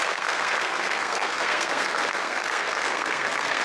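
Audience applauding steadily, a dense mass of many hands clapping.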